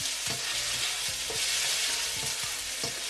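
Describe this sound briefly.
Diced onion sizzling in hot olive oil in a frying pan while a plastic slotted spatula stirs and scrapes it, as the onion is sautéed until brown.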